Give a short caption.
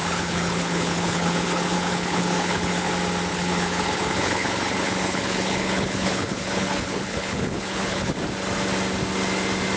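Motorboat engine running steadily under load while towing a wakeboarder.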